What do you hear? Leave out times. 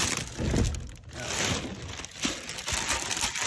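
Clear plastic wrapping around a new truck grille crinkling and rustling as it is handled in its cardboard box, an irregular crackle with many sharp little spikes.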